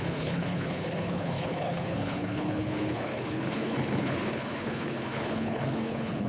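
Several dirt-track race car engines running at speed around an oval, heard together as a loud, steady mix of engine notes at different pitches over a wide rush of noise.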